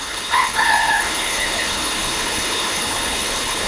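A rooster crowing once, faintly, about half a second in. Beneath it, a steady hiss from the gas torch flame heating the carburetor body.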